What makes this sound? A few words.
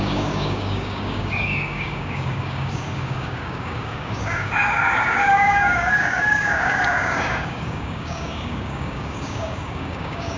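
rooster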